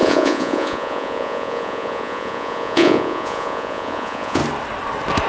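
Early-1990s Kohler Wellworth toilet finishing its flush: water running as the bowl refills. A sharp knock about two and a half seconds in is the loudest sound, with a couple of lighter clicks after it.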